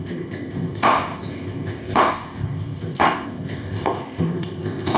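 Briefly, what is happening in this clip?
Chef's knife slicing through a fresh young green pumpkin and striking a wooden cutting board.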